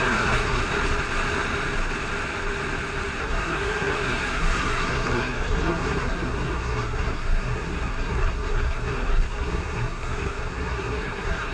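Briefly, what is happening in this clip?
Wind rushing over a helmet-mounted camera with a motorcycle engine running underneath while riding on a road.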